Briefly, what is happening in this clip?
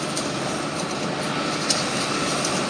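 New Holland T5060 tractor engine running under load while pulling a Massey Ferguson 124 small square baler, with the baler's mechanism clattering and clicking as it picks up and packs straw.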